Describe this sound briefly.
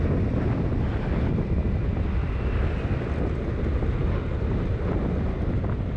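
Steady wind buffeting the microphone of a camera on a moving vehicle, a dense rushing noise strongest in the lows, with road noise underneath.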